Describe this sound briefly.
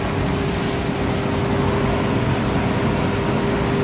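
Spray-booth extraction fan running steadily: a constant rush of air with an even hum.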